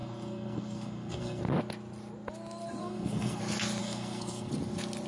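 Steady mechanical hum of an idling machine with several fixed pitches. A loud short knock comes about one and a half seconds in, and a brief rising squeak follows about a second later.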